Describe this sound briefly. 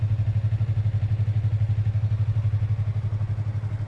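Yamaha YZF-R3's 321 cc parallel-twin engine idling steadily through its exhaust, with no revving. Its level swells and fades gently a couple of times.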